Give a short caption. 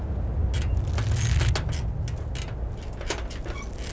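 Wooden cable-tool drilling rig working.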